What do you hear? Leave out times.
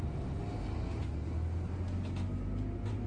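Scania DC9 nine-litre six-cylinder diesel of a Scania K94UB bus, heard from inside the cabin as the bus drives.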